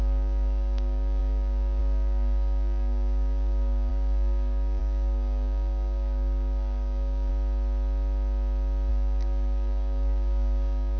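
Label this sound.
mains hum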